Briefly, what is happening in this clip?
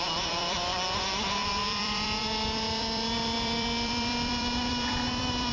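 Two-stroke Parilla kart engine heard from the kart itself, running near full revs.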